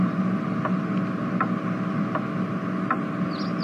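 A light regular ticking, about one tick every three-quarters of a second, over a steady low hum, with a few short high chirps near the end.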